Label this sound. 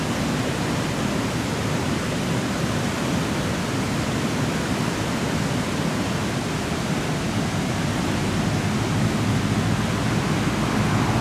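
floodwater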